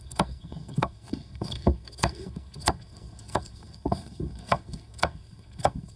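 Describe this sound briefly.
Knives chopping a firm white vegetable into cubes on wooden chopping blocks.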